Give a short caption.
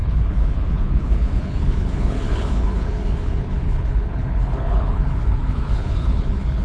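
Car cabin noise while driving: a steady low engine and road rumble, with a hiss that swells briefly a few times and scattered faint ticks.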